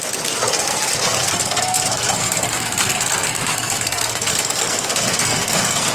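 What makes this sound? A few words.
roller coaster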